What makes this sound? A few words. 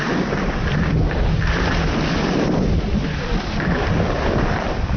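wind and snow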